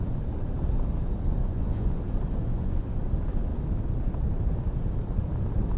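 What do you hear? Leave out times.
Truck driving: a loud, steady rumble of engine, tyres and wind noise.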